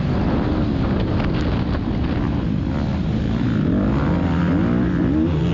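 Motocross bike engine heard from on board while racing, its revs rising and falling with the throttle and gear changes, dipping in the middle and climbing again near the end.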